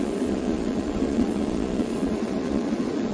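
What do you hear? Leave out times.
A steady machine hum, with scattered clicks and clanks of metal being handled and clamped on a steel welding table.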